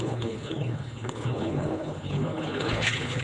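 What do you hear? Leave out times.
Birds calling in the background: a low, wavering cooing.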